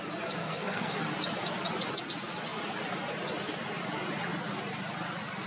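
Baby macaque giving a run of short, high-pitched squeaks, with two longer squeals about two and a half and three and a half seconds in, over a steady background hiss.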